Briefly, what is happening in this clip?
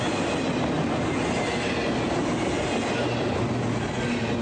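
Two freight trains passing on adjacent tracks.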